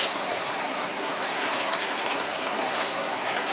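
Steady room noise: an even hiss with a faint, constant hum, and a brief soft rustle at the start.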